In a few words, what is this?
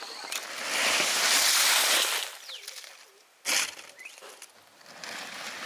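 soil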